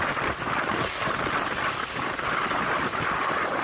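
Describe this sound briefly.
Ocean surf breaking and washing up a dark gravel beach: a dense rushing hiss that swells and eases with the waves, with wind rumbling on the microphone.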